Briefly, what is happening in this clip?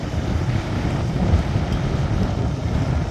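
Diesel engine of a heavy-haul semi tractor running steadily at low speed, a continuous deep rumble, as it pulls a long multi-axle trailer loaded with a large transformer through a turn.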